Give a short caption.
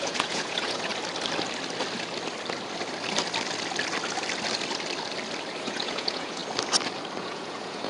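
Shallow woodland brook trickling steadily over stones, faint and even. A few sharp clicks are heard.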